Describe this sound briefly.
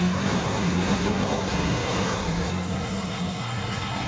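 A London Midland Class 153 and Class 170 diesel multiple unit working together, running through the station with their underfloor diesel engines droning steadily.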